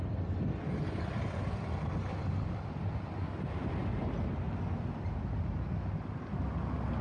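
Cars driving over a railroad grade crossing, with wind buffeting the microphone: a steady low rumble.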